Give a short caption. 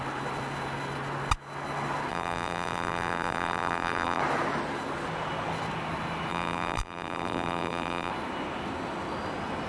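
Jet engines of a twin-engine widebody airliner taxiing, a steady whooshing rush.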